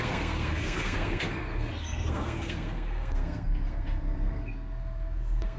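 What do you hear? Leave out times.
Twin Caterpillar diesel engines of a 43-foot sportfishing yacht running at low speed, a steady deep rumble.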